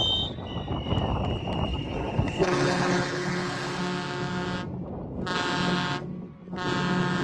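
An air horn sounds three times: one long blast of about two seconds, then two shorter ones, marking a touchdown. Before it, high steady whistles ring out over the noise of a stadium crowd.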